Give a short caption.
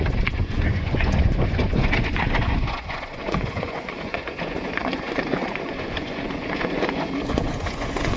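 Mountain bike riding over a loose, rocky trail: tyres crunching on stones and the bike rattling in many small knocks.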